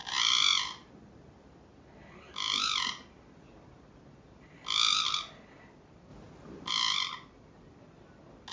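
Alexandrine parakeet giving five short, harsh calls, about two seconds apart.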